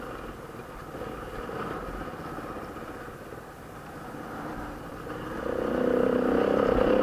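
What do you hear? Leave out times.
Off-road motorcycle engine heard close up from the rider's own bike.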